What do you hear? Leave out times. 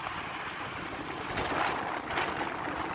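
Car driving on a dirt forest road, heard from inside the car.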